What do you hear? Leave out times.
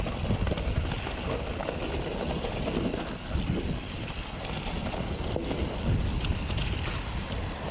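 Mountain bike riding down a rough stony track: tyres crunching over loose rock with a constant rattle and knocking from the bike, and wind noise on the microphone.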